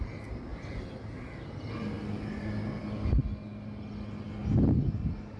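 A steady low engine hum that sets in about two seconds in, under irregular low rumbles and thumps on the microphone, the loudest one about five seconds in.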